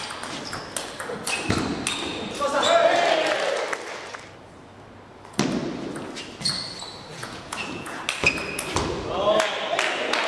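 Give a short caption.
Table tennis rallies: the ball clicks quickly back and forth off the bats and table. Between points there are bursts of crowd noise and shouts, in several waves with quieter gaps between them.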